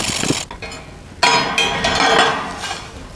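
Steel chipping hammer raking thin slag off a fresh E6010 stick-weld bead on steel plate: about a second of rapid metal-on-metal scraping, then a sharper, louder scrape near the middle that fades out.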